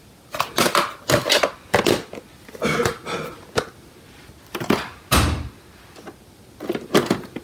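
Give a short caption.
Plastic VHS clamshell cases being handled: irregular clicks, taps and rustles as the cases are picked up, turned over and opened.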